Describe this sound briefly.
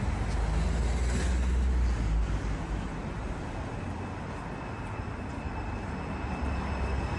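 A train passing: a low rumble that swells and eases.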